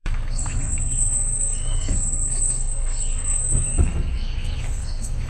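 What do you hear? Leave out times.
Birds calling in the open.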